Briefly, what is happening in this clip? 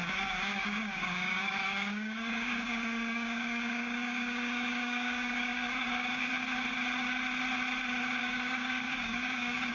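85 cc crosskart's two-stroke single-cylinder engine held at high revs, flat out in top gear: a steady high buzz that sags briefly a few times before picking up again.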